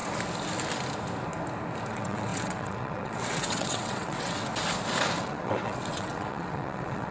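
Rustling and crinkling of a cotton shirt and its wrapping as hands unfold and handle them, with a few sharper crinkles around four and five seconds in, over a steady background hiss.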